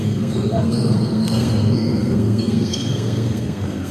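A basketball being dribbled on a wooden indoor court, with short high-pitched squeaks several times and players' voices in the background.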